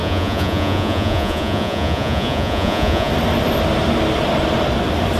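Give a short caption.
Motor vehicle traffic: a steady engine drone with road noise.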